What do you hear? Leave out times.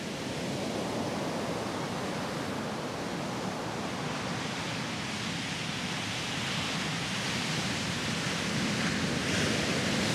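Heavy Mediterranean surf breaking on a sandy beach, the sea still rough after a storm.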